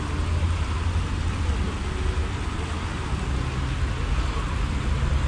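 Pond fountain spraying water, heard as a steady, even splashing hiss with a low rumble underneath.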